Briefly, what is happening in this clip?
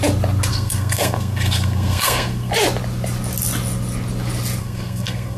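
Wet mouth smacks and clicks of a baby gumming and chewing a plastic teething toy, irregular and short, over a steady low hum.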